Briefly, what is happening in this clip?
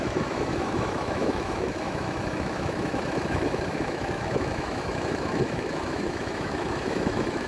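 Motorcycle engine running as the bike rides along a paved road, under a steady rush of wind and road noise.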